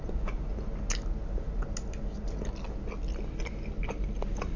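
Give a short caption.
A person chewing food, with many short wet mouth clicks and smacks scattered throughout, over a low steady hum.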